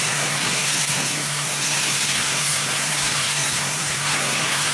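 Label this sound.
machining center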